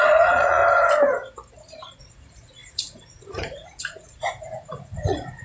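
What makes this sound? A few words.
rooster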